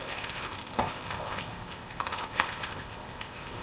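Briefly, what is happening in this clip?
Kitchen knife slicing green tangerines on a cutting board: scattered light knocks and clicks of the blade and slices.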